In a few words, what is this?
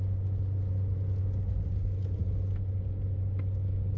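engine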